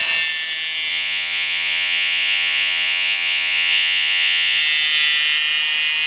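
Dremel rotary tool with a small, worn-down cutting wheel, set to a medium-low speed of about 4, cutting a carbon fibre tube that is rotated against the wheel under even pressure. It makes a steady, high-pitched whine.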